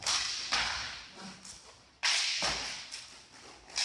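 Sharp cracks of roller hockey sticks and puck hitting each other and the rink boards, about four in quick succession. Each one is loud and sudden and rings on in the echo of a large hall.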